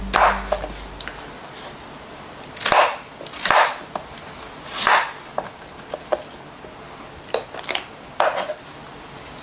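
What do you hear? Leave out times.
Chef's knife chopping peeled raw potatoes on a wooden cutting board, an irregular series of sharp knocks as the blade strikes the board.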